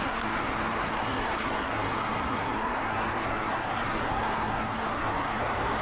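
Steady road traffic noise from cars circling a busy roundabout, their tyres running on a wet road surface. About five and a half seconds in, a louder low rumble with crackling comes in.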